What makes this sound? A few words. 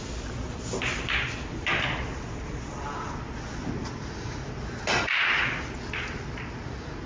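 room tone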